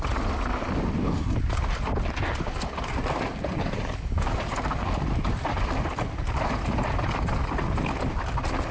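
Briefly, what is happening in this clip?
Downhill mountain bike ridden fast over rough trail: a steady rush of tyres on dirt and rock, with many sharp knocks and rattles from the chain and frame.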